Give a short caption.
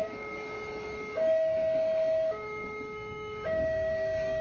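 Railway level-crossing warning siren sounding its two-tone alarm.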